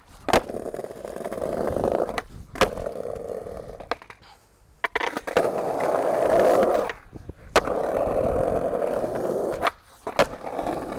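Skateboard wheels rolling over rough concrete paving in several runs, with about six sharp clacks of the board's tail and wheels hitting the ground.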